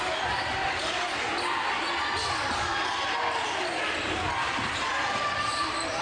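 Basketball dribbled on a hardwood gym floor, a series of low thuds, under the chatter of voices in the gym.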